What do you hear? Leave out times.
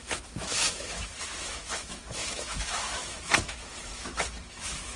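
Foam-bead slime (floam) being squeezed and stretched by hand.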